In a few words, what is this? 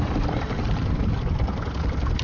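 wind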